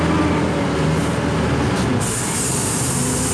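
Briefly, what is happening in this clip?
Inside a city bus: the engine running with road noise and rattling while the bus rolls.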